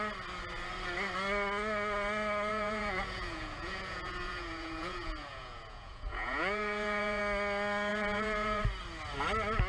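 Jawa 50 Pionýr's small single-cylinder two-stroke engine at high revs under racing throttle. The revs fall away for a couple of seconds around the middle as the throttle is closed, then climb sharply back up about six and a half seconds in and hold before dropping again near the end.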